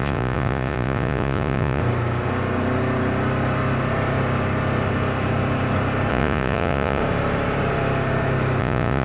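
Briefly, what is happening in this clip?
Side-by-side utility vehicle's engine running steadily while driving.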